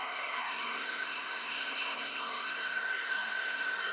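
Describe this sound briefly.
Table saw switched on.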